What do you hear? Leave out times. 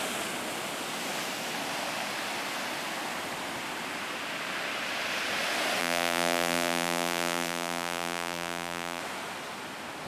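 Surf breaking and washing up a gravel beach: a steady rush of waves that swells and eases as each set comes in.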